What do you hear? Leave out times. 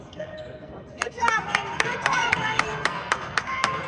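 Basketball game in a large gym: players and bench calling out over the ball bouncing on the hardwood court.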